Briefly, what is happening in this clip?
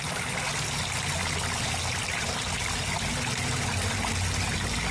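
Small garden-pond waterfall trickling steadily into the pond.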